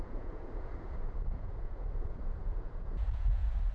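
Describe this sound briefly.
Wind buffeting the microphone over the wash of sea water, a steady noisy rush with a heavy low rumble.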